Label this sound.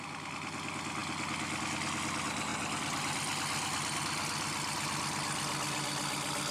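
car engine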